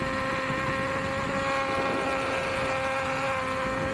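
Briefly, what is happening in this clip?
Begode EX30 electric unicycle's hub motor whining at speed, a steady pitched whine that creeps slowly upward in pitch, over wind and road noise.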